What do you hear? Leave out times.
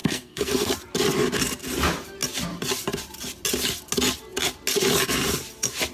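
Slotted wooden spatula stirring dry grits in bacon grease against the bottom of a stainless steel pressure cooker pot: a quick, irregular run of gritty scraping strokes.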